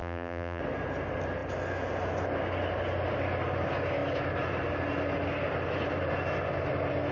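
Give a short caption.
MBTA commuter rail train passing: the diesel locomotive's engine hum and the coaches rolling on the rails make a steady rumble that slowly grows louder.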